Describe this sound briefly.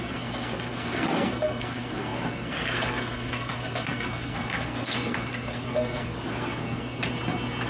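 Scattered light clicks of typing on a computer keyboard over a steady low hum.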